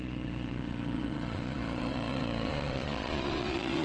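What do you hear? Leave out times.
Dirt bike engine running while riding, its note shifting up and down with the throttle, with a couple of brief clatters.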